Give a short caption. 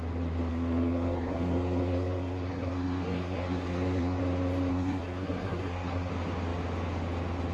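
VW Golf Mk1's 1.8 16-valve four-cylinder on twin Weber carburettors with a Supersprint exhaust, heard inside the cabin.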